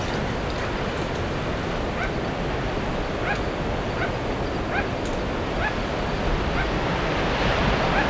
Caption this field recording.
Sugar glider (Petaurus breviceps) calling at night with the wind and the waves and the planes. Recorded with an AT BP4025 into a Tascam DR-680.